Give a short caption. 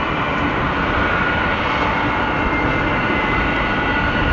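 Distant jet engines of a taxiing Boeing 747 freighter.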